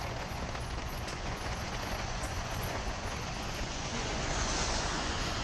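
Steady rushing noise of heavy rain and road traffic, with a short horn beep near the start.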